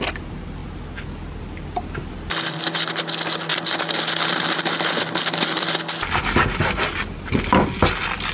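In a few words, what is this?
parchment paper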